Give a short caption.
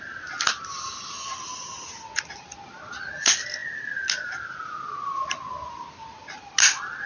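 A few sharp metallic clicks from an aluminium Carl Zeiss Jena Biotar lens barrel as it is handled and its rings are turned.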